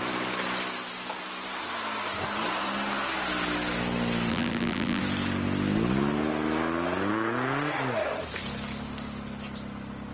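Subaru Forester's flat-four engine revving hard under load as the car crawls up a steep, loose rocky trail, over a loud hiss of tyres on rock. The revs dip and climb several times, drop sharply about eight seconds in, and then settle to a lower, steadier note.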